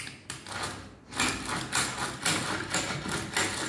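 Hand-cranked drill boring a hole through a wooden board, making a burst of scraping with each turn of the crank, about two a second.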